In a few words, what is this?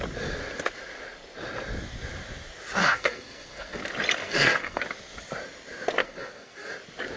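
breathing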